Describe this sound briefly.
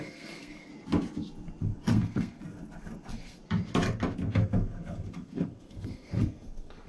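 Irregular metallic clicks, taps and scrapes of hand tools working at the seized brass bonnet nut of a Delta shower valve.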